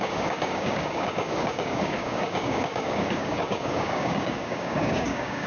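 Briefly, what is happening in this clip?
A train running past on the line, its wheels clicking rapidly over the rail joints amid a steady rush of rail noise.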